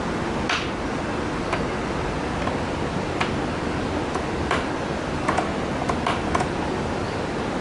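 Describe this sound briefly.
Toggle switches on a FlySky FS-i6 radio transmitter being flicked, giving about eight sharp clicks at irregular intervals over a steady background hiss.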